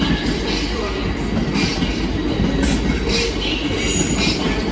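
Freight train of covered hopper wagons rolling slowly past: a steady rumble of wheels on rail, with brief high wheel squeals now and then.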